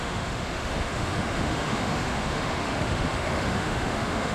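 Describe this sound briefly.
Small ocean waves breaking and washing up a flat sandy beach.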